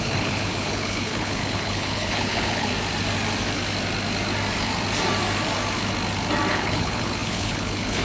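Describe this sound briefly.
STJ1390 130 W CO2 laser cutter cutting 20 mm acrylic: a steady low hum and hiss from the machine's air assist and extraction, with whining tones that glide up and down in pitch as the head moves along its cut paths.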